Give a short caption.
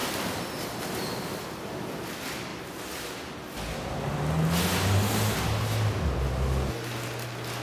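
Large plastic bags rustling and crinkling as they are handled and emptied, with a continual crackle of plastic.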